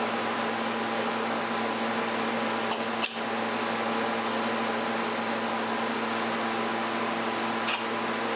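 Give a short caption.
Steady hum of a brewery chiller running: a constant machine drone with several steady tones over an even whoosh.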